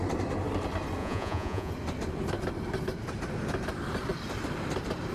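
Train rolling past on the rails, a loud, steady clatter of wheels with many rapid clicks.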